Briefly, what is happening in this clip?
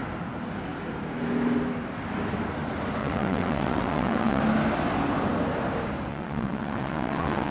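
Steady city road traffic: passing cars and other motor vehicles, with engine hum and tyre noise rising and falling as vehicles go by.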